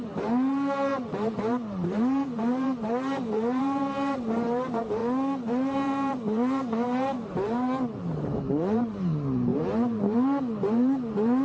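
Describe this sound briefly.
Snowmobile engine through a GGB aftermarket exhaust, revving hard in deep powder.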